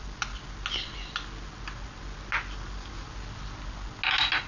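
Light, scattered clicks and taps of a wooden spoon against a glass mixing bowl while ingredients are stirred in, with a short clattering burst about four seconds in.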